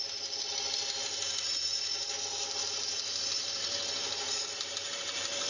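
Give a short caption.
Bandsaw running with a steady hum while its blade cuts through cured carbon fiber laminate, trimming the flash off a molded part. The cutting is a continuous high hiss that rises and falls as the part is fed.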